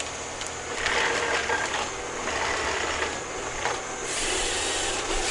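Forestry machine working, a low engine rumble under intermittent hissing that swells about a second in and again, loudest, near the end.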